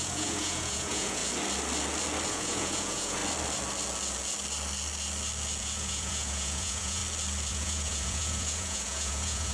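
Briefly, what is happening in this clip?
Fiber laser marking machine running as it engraves a photo into brass: a steady mechanical buzz with a low hum beneath.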